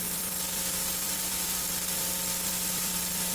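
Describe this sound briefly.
Steady electrical mains hum with constant hiss, the sound of an otherwise silent home-movie film transfer.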